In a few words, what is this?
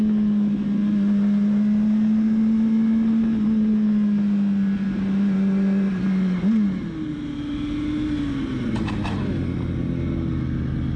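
motorcycle engine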